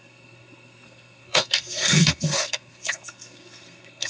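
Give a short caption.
A Tyvek envelope sheet handled on a plastic paper trimmer.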